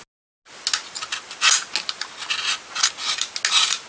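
Utility knife blade shaving bark off a maple branch in a quick series of short, irregular scraping strokes. A brief silent gap comes near the start.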